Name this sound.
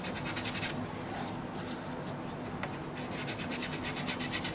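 pastel stick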